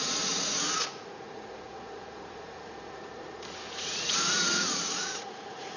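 Cordless drill with a 1/8 bit pre-drilling pilot holes through a door hinge into the door's timber edge: two bursts of motor whirring, one in the first second and a longer one of about a second and a half from about four seconds in.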